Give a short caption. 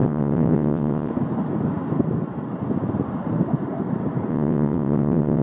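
A car driving along a busy city street, heard from inside the car.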